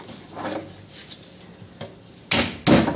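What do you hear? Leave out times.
Heavy steel motor stator clunking and knocking as it is shifted and set down on a steel block.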